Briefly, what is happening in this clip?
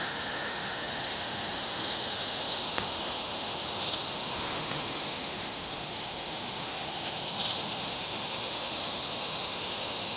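Summer outdoor ambience: a steady chorus of insects chirring.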